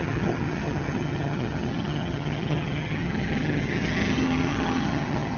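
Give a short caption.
Highway traffic: trucks and other road vehicles running past, a steady engine rumble over road noise.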